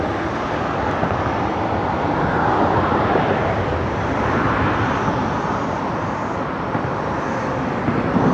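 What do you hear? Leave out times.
Steady rolling rumble of a Segway Ninebot Max G2 electric kick scooter riding along the trail, its tyres on the path mixed with wind on the microphone.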